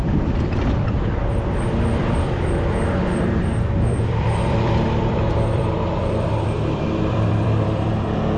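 A car driving, with steady engine and road noise; a low, steady engine hum grows stronger about halfway through.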